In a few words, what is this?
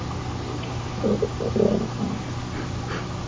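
room tone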